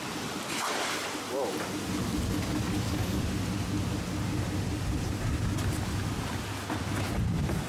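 Steady hiss and low rumble of traffic on a wet street, with a sharp knock about half a second in and a low thump near the end.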